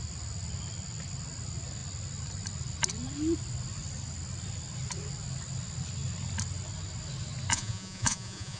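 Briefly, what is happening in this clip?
Insects droning steadily at a high pitch over a low rumble.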